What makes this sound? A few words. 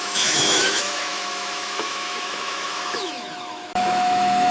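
table saw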